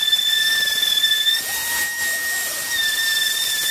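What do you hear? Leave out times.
Electric sheet (orbital) sander running against plywood: a steady high whine over a hiss, its pitch wavering slightly as it is pushed along the work.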